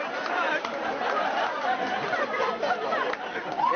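Audience chatter: many voices talking over one another.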